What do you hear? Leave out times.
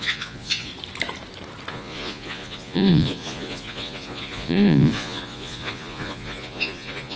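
Close-miked chewing and soft wet mouth clicks of people eating pizza.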